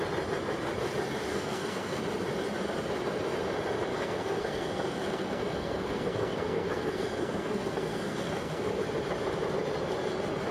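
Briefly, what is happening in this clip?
Freight cars of a Canadian National manifest train rolling past close by, their wheels clattering steadily over the rail joints.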